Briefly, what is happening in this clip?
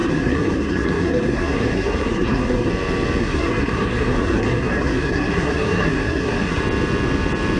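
Kawasaki Ninja 300's parallel-twin engine running at high revs, heard from an onboard camera under heavy wind buffeting on the microphone.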